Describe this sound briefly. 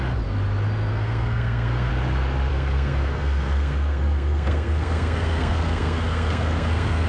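Towboat's engine running steadily under load while towing a large motor yacht on a line.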